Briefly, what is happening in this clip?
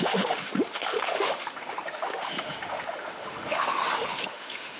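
Hooked trout splashing at the surface of a shallow creek as it is reeled in and netted, in irregular bursts of splashing over the steady sound of flowing water.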